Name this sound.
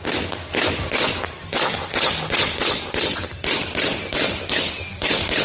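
fireworks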